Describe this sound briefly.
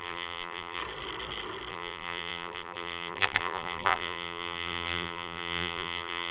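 Bicycle rolling along an asphalt road: steady tyre and wind noise.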